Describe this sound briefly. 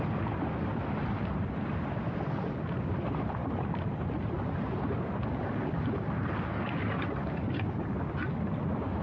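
Steady low rumbling noise with no pitch, heaviest in the bass.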